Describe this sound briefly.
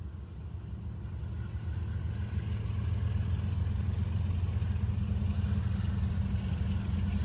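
Multi-note air horn of a BNSF diesel locomotive sounding for a level crossing: a short blast, a shorter one.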